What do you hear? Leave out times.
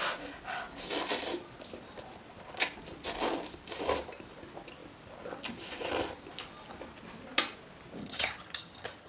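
Close-miked eating: spicy soup noodles slurped and chewed, with crisp crunchy bites of raw onion, many short wet mouth sounds throughout.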